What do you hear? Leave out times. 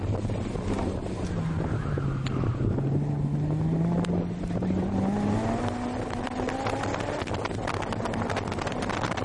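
Honda S2000's four-cylinder engine heard from inside the open-top cabin on track, with wind noise over the microphone.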